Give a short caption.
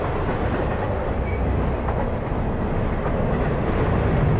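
Intermodal freight train's container and trailer cars rolling past close by at speed.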